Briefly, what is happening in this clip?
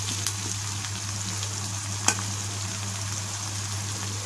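Sliced onions sizzling in hot oil in a coated kadai, stirred with a metal spatula that gives scattered scrapes and taps against the pan. A faint steady low hum lies underneath.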